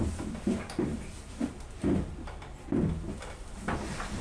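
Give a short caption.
Microwave oven door being moved open and shut by hand, a string of irregular clunks and clicks as it knocks against the oven frame and latch; the door spring is broken, so the door swings loosely.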